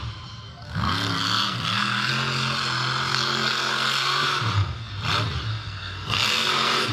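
Monster truck engine revving hard. It climbs, holds at high revs, drops briefly and rises again about five seconds in, then climbs once more near the end.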